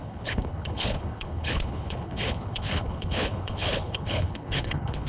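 Quick, irregular scraping and rubbing strokes, a few a second, each short and sharp.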